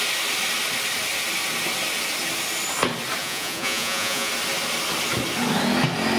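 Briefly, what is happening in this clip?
Tire changer's pneumatic bead breaker hissing with air as it presses the tire bead loose from a steel wheel.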